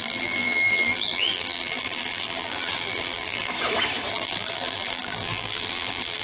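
Giant panda chewing and crunching bamboo stalks, a crackly, steady noise under a background hiss. About a second in there are a few short, high whistled chirps.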